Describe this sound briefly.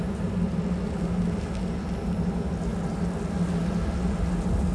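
Codecasa motor yacht's diesel engines running at low power while manoeuvring astern: a steady low hum with one held tone over a low rumble.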